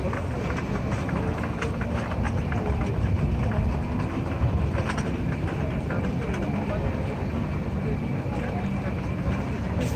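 Outdoor ambience on a busy pedestrian plaza: a steady low rumble with indistinct voices of passers-by.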